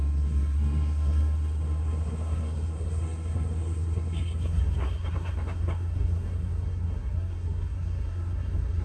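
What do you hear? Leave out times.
Steady low drone of a truck's engine and tyre hiss on a wet road, heard from inside the cab.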